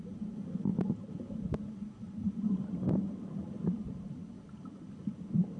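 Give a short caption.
Muffled underwater rumble picked up by a camera in a waterproof housing as it moves through the water, with scattered sharp clicks and knocks on the housing.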